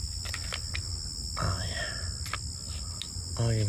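Steady high-pitched chirring of insects, with a few faint clicks and rustles from a sealed plastic snack cup being picked open by hand.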